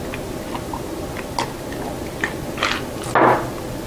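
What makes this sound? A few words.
drinking glass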